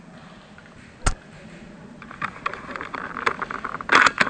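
A single sharp crack about a second in, typical of a spring-powered airsoft Lee Enfield bolt-action rifle firing, then rustling and a quick cluster of clicks and knocks near the end as the rifle is handled.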